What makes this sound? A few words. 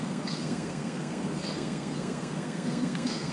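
bird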